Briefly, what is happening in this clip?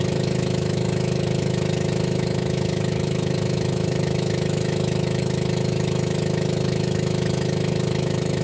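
Engine of a motorized outrigger fishing boat running steadily under way, loud and even throughout.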